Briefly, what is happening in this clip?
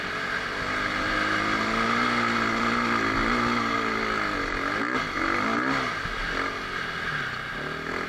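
Dirt bike engine running and revving, its pitch rising and falling with the throttle.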